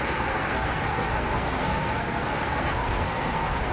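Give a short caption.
Wind rumbling on the microphone over steady street traffic noise.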